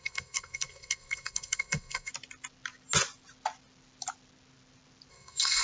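Computer keyboard being typed on in a quick run of light keystrokes for the first few seconds. Then comes a single louder key click about three seconds in and a few scattered clicks.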